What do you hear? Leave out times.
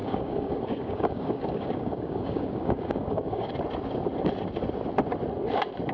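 Wind buffeting an on-board camera microphone over the rush of water along a Fireball dinghy's hull at speed, with frequent sharp slaps and knocks as the hull hits the chop and spray strikes.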